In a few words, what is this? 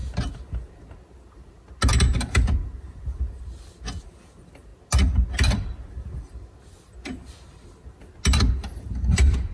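ratchet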